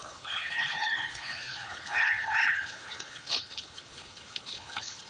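A rooster crows once, a long call of about two and a half seconds. A few short light clicks follow in the second half.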